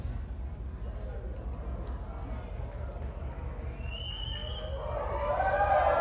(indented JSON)
{
  "title": "Kortenbos, Centrum, Nederland - Newlyweds drive off.",
  "date": "2012-06-08 14:00:00",
  "description": "Wedding in the Theresia van Ávila church - Friends and family of the newlyweds are waiting outside. The couple comes out of the church and get into a decorated Beetle and drive off.\nZoom H2 recorder with SP-TFB-2 binaural microphones.",
  "latitude": "52.08",
  "longitude": "4.31",
  "altitude": "8",
  "timezone": "Europe/Amsterdam"
}